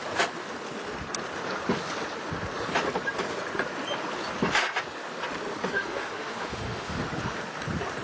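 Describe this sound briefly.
Wind and water rushing past a small sailboat under way under mainsail alone.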